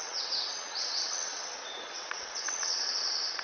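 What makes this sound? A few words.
bird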